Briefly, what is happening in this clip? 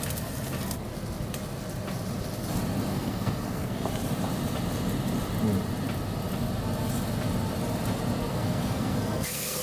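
Garlic, shallots and fish sauce sizzling in a frying pan: a steady sizzle with small crackles over a low rumble.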